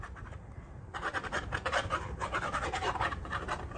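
Fine-tip glue bottle's nozzle scratching over the back of a paper die cut as a line of glue is run on. It is faint at first, then a quick run of dry scratches begins about a second in.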